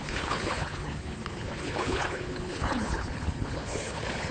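Shallow water sloshing and splashing faintly around a swimming pug and a wading man, with wind rumbling on the microphone.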